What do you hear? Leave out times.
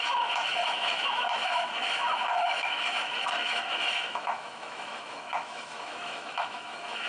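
Kit-built Edison-style tinfoil phonograph playing back its tinfoil recording through a paper-cone horn: a scratchy, tinny sound carrying faint words.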